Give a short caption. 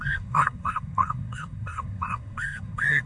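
Very young miniature pinscher puppy crying.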